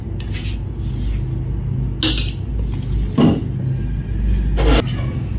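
Plastic squeeze bottle of chocolate syrup being handled: three short clicks and knocks, the loudest about halfway through, over a steady low hum.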